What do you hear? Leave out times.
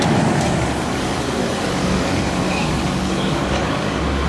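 Street ambience.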